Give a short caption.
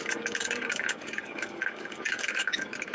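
Steel mount/demount bar clinking and scraping against the wheel rim and the Harbor Freight manual tire changer as a stiff trailer-tire bead is levered onto the rim.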